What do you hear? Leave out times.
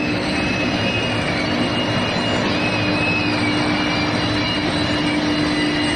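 Steel billet induction heating line running, its powered roller conveyor carrying steel bars.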